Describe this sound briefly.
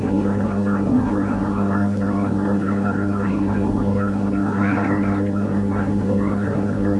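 Steady electrical hum of aquarium equipment, made of several fixed low tones, with a faint uneven hiss above it.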